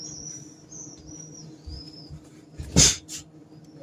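High, thin chirps, like a small bird's, for the first two seconds, then a sharp smack about three seconds in, followed by a smaller one.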